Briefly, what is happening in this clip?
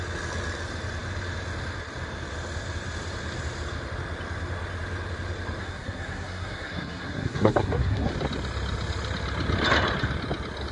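Diesel engines of a hydraulic excavator and small crawler bulldozers running with a steady low drone, as the excavator works to free the bulldozers bogged down in mud.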